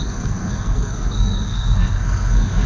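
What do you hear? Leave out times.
An insect chirping steadily.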